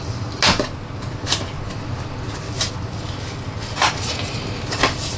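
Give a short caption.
Paper earbud packaging being handled as its outer sleeve is worked off the box: about five short, sharp clicks and rustles.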